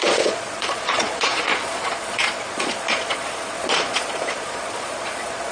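Scissors snipping through an evaporative cooling pad and window screen: a quick, irregular series of sharp snips and clicks, the loudest just after the start and about three and a half seconds in, thinning out near the end.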